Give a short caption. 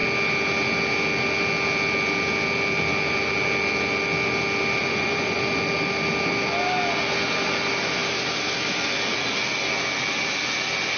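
Shotcrete being sprayed by a robotic spray arm: a steady, loud rushing hiss of concrete and compressed air from the nozzle.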